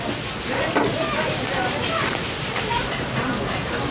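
Busy market-stall ambience: background chatter of voices over a steady hiss, with a sharp knock about a second in.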